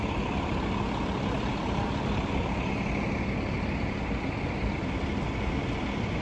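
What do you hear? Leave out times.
Steady engine rumble with a constant low hum.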